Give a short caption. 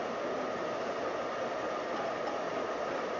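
Fast-flowing river rapids: white water rushing steadily.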